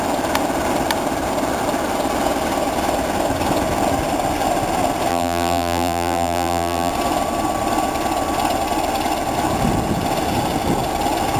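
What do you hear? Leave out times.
BR Class 25 diesel locomotive's Sulzer six-cylinder engine running steadily while the locomotive shunts slowly through the yard.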